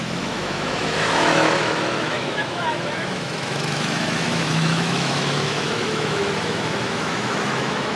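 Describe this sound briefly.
Street traffic.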